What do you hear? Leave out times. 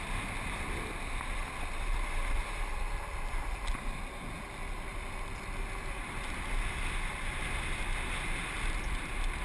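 Rushing wind on the microphone and rolling noise of a land yacht sailing fast across a dry lakebed.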